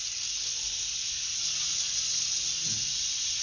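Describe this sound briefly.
Bathroom sink tap running steadily while face cleanser is rinsed off under it.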